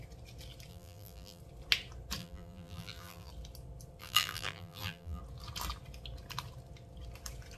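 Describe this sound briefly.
Slime being squished and mixed.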